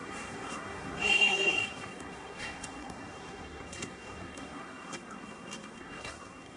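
A person eating rice and fish by hand from a steel plate: chewing and small wet mouth clicks. About a second in, a short loud horn toot lasting about half a second is the loudest sound.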